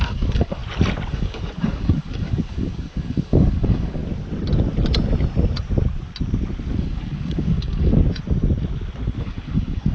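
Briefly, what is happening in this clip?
Small boat being paddled along a slow river: irregular paddle strokes and splashes with knocks against the hull, over a low rumble of wind on the microphone.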